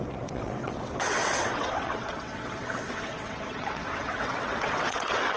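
Small waves washing against a rocky seawall, a steady rush of water. There is a brief louder rush about a second in and two sharp clicks near the end.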